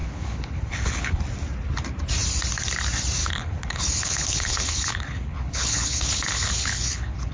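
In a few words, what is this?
spray paint can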